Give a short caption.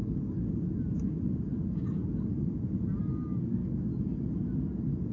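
Steady, deep rumble of cabin noise inside a Ryanair Boeing 737 in flight: engine and airflow noise heard from a window seat.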